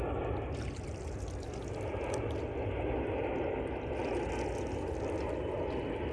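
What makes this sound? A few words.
oars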